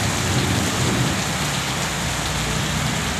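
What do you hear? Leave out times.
Heavy rain falling steadily on a street and rooftops.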